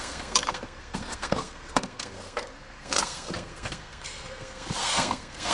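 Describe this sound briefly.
Tools and metal parts clattering, with many sharp knocks and clicks, as someone rummages through a workshop's tool storage for a set of Torx bits.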